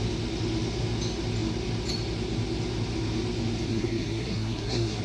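A steady low mechanical hum, with a few faint light clinks.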